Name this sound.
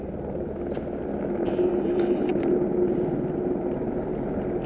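engine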